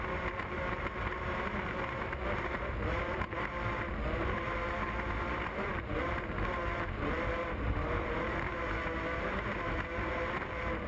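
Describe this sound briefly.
Offshore racing powerboat's engines running hard at racing speed, their pitch wavering slightly, over a steady rush of water and wind.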